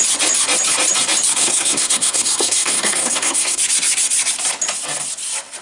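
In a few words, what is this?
scuff pad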